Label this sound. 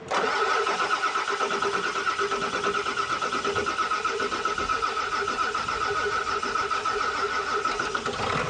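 diesel engine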